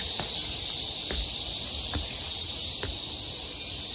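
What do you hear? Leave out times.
Steady high-pitched chorus of insects.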